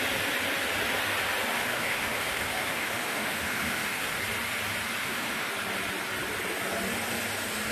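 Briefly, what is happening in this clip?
Two Athearn HO scale model locomotives running, pulling a train of Rivarossi passenger cars: a steady whir of the motors and wheels on the track, with a low hum that wavers a little.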